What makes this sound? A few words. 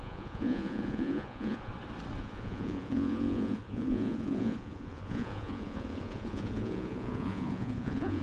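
dirt bike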